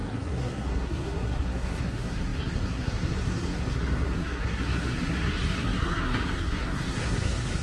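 Steady wind rumble buffeting the microphone, with the wash of breaking surf behind it.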